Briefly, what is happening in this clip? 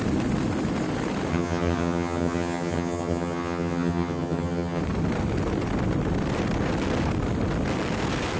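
Steady rush of wind over the microphone of a motorcycle riding at road speed, mixed with the bike's running and road noise.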